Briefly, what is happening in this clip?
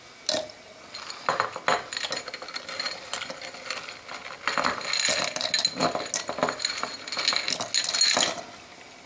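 Refined sugar cubes tipped by hand from a cut-glass bowl into a glass jar, clicking and clinking against the glass and the cut-glass bowl in irregular bursts.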